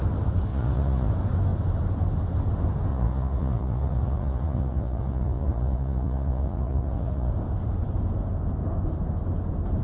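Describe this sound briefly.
Ice-class container ship Talnakh passing close through river ice: a steady low drone from the ship under way, with a dense rushing, crunching noise of broken ice pushed along its hull.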